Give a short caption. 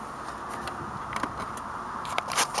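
Scattered small clicks, rustles and scrapes over a steady hiss: someone getting into a car's driver's seat and handling the camera phone.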